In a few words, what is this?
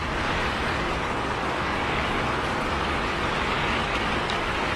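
rain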